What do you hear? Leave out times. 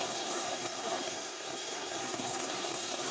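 Electric hand mixer running steadily, its beaters whipping an egg and cream-cheese batter in a glass bowl.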